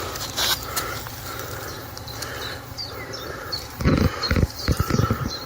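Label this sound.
rustling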